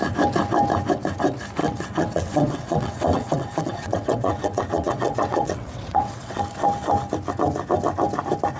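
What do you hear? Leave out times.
Wooden pestle grinding soaked poppy seeds in a terracotta kundi, the clay mortar: a grating, scraping rub in quick repeated strokes. It eases off briefly a couple of times.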